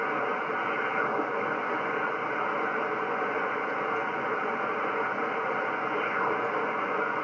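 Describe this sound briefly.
Receiver static from an HF transceiver's speaker as the VFO is tuned up the 10-metre band in upper sideband: a steady hiss cut off above about 3 kHz, with no station coming through. The operator takes this for 10 metres having closed for the day.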